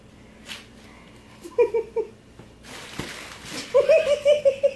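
Plastic bubble wrap crinkling and rustling as a kitten tumbles in it and bats at it, loudest for about a second near the middle. A person giggles in short, high-pitched bursts: three around two seconds in, then a quick run of them near the end.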